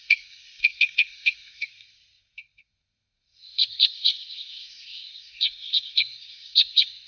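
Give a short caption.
Small songbird chirping.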